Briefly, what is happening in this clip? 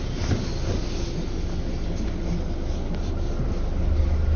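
Cabin noise inside a Scania articulated city bus (BVG type GN 18).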